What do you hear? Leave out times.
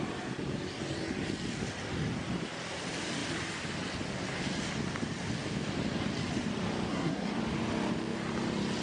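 Boeing 737 airliner's jet engines in reverse thrust during the landing roll on a wet runway.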